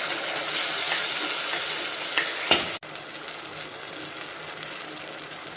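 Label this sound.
frying food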